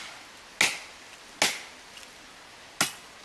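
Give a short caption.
Machete chopping into the base of a palm trunk.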